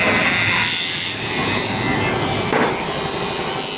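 Electric hair clippers buzzing steadily as they shave short hair off a scalp. A sharp click comes just under three seconds in, and a smaller one near the end.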